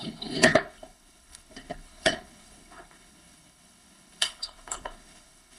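Porcelain upper pot of a Letizia Espresso moka pot being handled and set onto its aluminium base, clinking and knocking against the metal in three short bursts, some with a brief ring.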